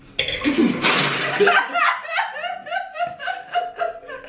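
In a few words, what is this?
laughter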